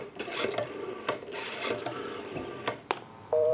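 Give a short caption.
Rotary dial of a Western Electric 500 desk telephone being wound round and spinning back for several digits, with clicking and rubbing.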